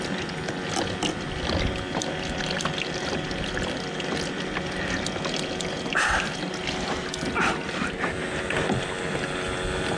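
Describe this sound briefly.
Small waves lapping against a plastic kayak hull under a faint steady hum, with scattered sharp knocks and creaks.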